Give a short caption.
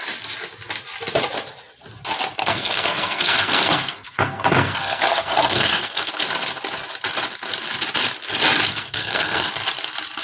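A sheet of brown baking paper being crinkled, creased and folded by hand.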